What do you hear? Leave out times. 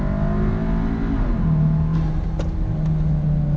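Tuned turbocharged four-cylinder engine of a Volkswagen Golf SportWagen, heard from inside the cabin, accelerating hard under boost: its pitch climbs with the revs and drops back at the gear changes of the DSG gearbox.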